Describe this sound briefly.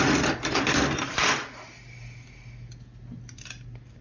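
Loose desktop RAM modules clattering against each other and the tabletop as a hand rummages through a pile of them.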